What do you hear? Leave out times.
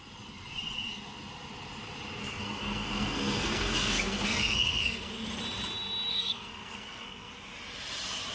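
Heavy trucks and other road vehicles passing close by one after another, each engine and tyre noise swelling and fading, with several short horn honks in between.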